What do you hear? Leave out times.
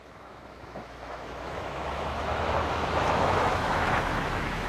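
A Jeep driving past on a snow-covered road.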